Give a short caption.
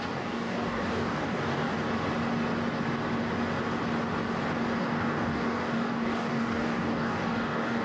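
Diesel engine of a Vögele Super 1900-2 asphalt paver running steadily at close range.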